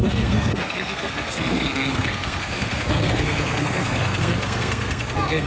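Several young women chattering at once over a bus engine idling as a steady low hum.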